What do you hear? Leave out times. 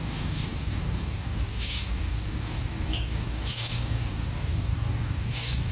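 Diesel engine of a heavy Hino wingbox truck running with a low, steady drone as it crawls up a steep climb.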